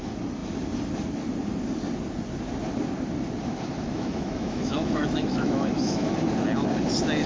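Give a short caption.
CTA Blue Line rapid-transit car running at speed, heard from inside: a steady low rumble of wheels on the track.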